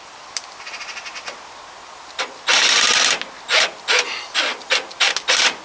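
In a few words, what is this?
cordless drill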